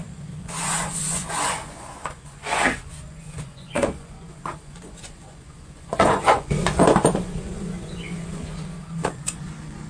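Wooden pieces being handled on a workbench: scattered knocks and short scrapes of wood against wood, with a cluster of louder knocks about five and a half to six and a half seconds in, over a faint steady low hum.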